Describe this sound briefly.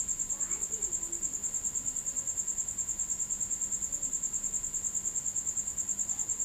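A cricket trilling steadily: one continuous, high-pitched, finely pulsing trill.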